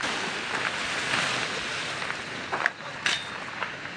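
Rustling of a large, stiff mesh mosquito screen being gathered up and shaken out by hand, with a few sharp clicks and knocks; the rustling eases off about two and a half seconds in.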